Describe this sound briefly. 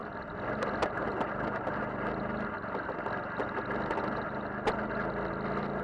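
Off-road buggy engine running under load, heard on board, its note rising and falling as it is driven along rough tracks. Scattered sharp knocks and rattles run through it.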